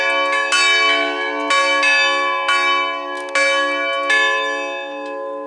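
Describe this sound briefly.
Full peal of three swinging bronze church bells, cast in 2004 at Zbigniew Felczyński's foundry in Taciszów, ringing together.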